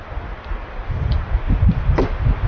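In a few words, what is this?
hand saw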